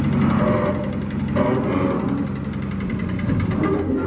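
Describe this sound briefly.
Trailer-mounted industrial engine of a refuse trailer's hydraulic power unit running at a steady speed.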